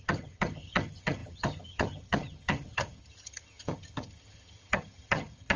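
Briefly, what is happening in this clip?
Small hewing hatchet chopping into a wooden snath grip.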